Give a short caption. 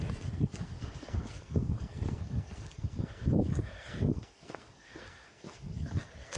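Footsteps on a paved path, with the rubbing and low rumble of a handheld camera moving on the walk.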